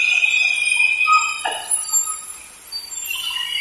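Several high, steady ringing tones that fade near the end, and a single knock about halfway through as a timber plank is set down on the stack.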